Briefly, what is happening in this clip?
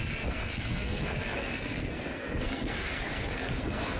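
Mountain bike rolling fast over a dirt singletrack: wind buffeting the bike-mounted action camera's microphone and a steady rumble of tyres on dirt, with frequent knocks and rattles as the bike goes over bumps.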